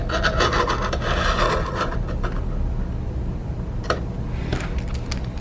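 Handling noise: a circuit board being slid and turned on a work surface, scratching and rubbing for a couple of seconds, then a few light clicks near the end.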